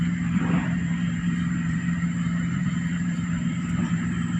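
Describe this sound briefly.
A steady low mechanical hum, like a motor or engine running without a break, with a few faint soft ticks over it.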